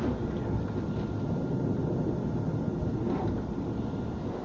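Interior running noise of a Nottingham Express Transit tram under way: a steady low rumble of wheels on rail and running gear, with a faint steady whine above it.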